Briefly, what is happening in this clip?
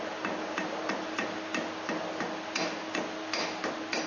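Hammer tapping a new water seal down into the bearing housing of a large commercial washer, seating it.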